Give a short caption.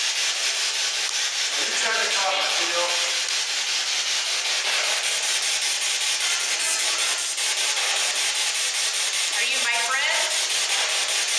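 Radio-sweep spirit box scanning through stations: a steady hiss of static chopped finely by the rapid sweep, with brief snatches of radio voice a few times.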